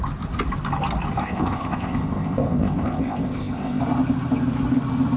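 Water running steadily from a pull-down kitchen faucet into a stainless steel sink, the van's newly plumbed fresh-water supply delivering flow. Under the water, a steady low electric hum, typical of the 12-volt water pump running, grows stronger about halfway through.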